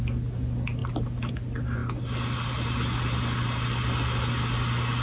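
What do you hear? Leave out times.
Air hissing through an Aspire AVP Cube pod vape with its airflow fully open as it is drawn on.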